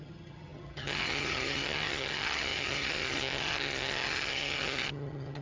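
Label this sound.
power tool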